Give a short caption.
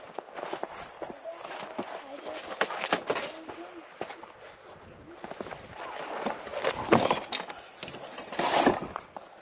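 Footsteps crunching on thin snow and brushing through dry sagebrush in a quick, uneven run of short impacts, with indistinct voices now and then.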